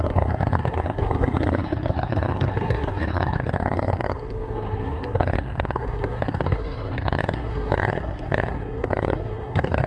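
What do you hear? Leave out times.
Turbocharged 26 hp Briggs & Stratton 724cc V-twin engine of a racing lawn mower running under load, its speed rising and falling as the throttle is worked.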